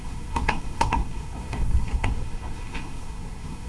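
Tactile pushbuttons on a relay computer's hex keypad being pressed to enter data, making a series of short, irregular clicks, mostly in the first three seconds.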